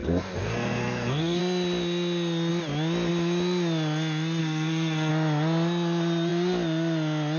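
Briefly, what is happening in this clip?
Gas chainsaw idling.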